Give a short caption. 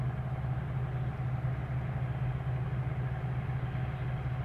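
Airbus H145 twin-turbine police helicopter running on the ground: a steady low hum with a steady higher whine.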